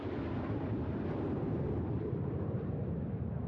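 Blue Angels F/A-18 jets in a six-jet formation roaring as they climb away after takeoff. The roar is loud and steady, with its hiss thinning from about halfway as the jets pull away.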